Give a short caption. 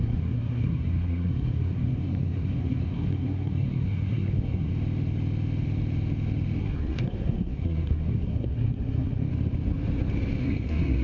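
Harley-Davidson motorcycle's V-twin engine running while riding, its pitch rising several times as it accelerates through the gears.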